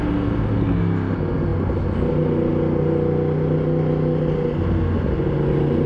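2020 Yamaha MT-10 SP's crossplane inline-four engine, fitted with an Akrapovic exhaust, running steadily as the bike is ridden; its pitch shifts about half a second in, then holds.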